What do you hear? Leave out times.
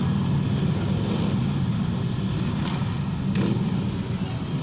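A convoy of many motorcycles riding past through a road tunnel, their engines echoing off the tunnel walls as a continuous loud drone.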